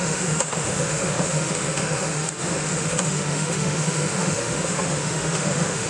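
Sliced vegetables sizzling in a non-stick wok as they are stirred with a wooden spatula, with a few light scrapes, over a steady low hum.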